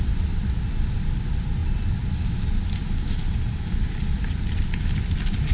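Wind buffeting the camera microphone, a fluctuating low rumble. Faint quick footsteps of runners on asphalt join near the end.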